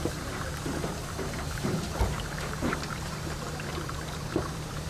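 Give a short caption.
Broth dripping and splashing back into a big cooking pot as braised pig's feet are lifted out in a wire strainer.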